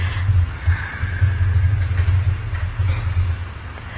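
Low, steady hum with faint hiss: the background tone of the lecture-hall recording, with no speech.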